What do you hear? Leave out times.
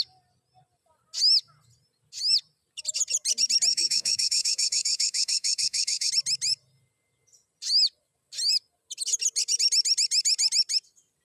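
Olive-backed sunbird chirping: sharp high chirps broken by long rapid trills.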